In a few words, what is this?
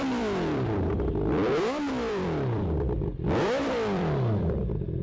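motorcycle engine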